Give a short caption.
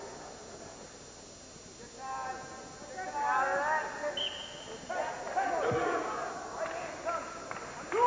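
Voices shouting during a college wrestling bout, in scattered calls rather than steady talk.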